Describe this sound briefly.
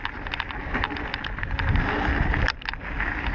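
Mountain bike ridden fast over a gravel and dirt woodland trail: tyres rolling over the loose surface and the bike rattling, with frequent sharp clicks and knocks from the rough ground.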